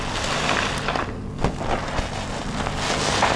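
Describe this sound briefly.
A foam-soaked sponge being squeezed by hand: wet squelching and crackling of soap foam that swells and eases with each squeeze.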